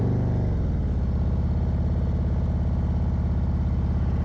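Motorcycle engine running at low road speed. The revs rise briefly just after the start, then settle into a steady, evenly pulsing low note.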